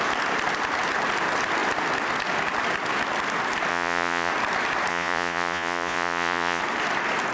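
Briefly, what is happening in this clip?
A large audience applauding.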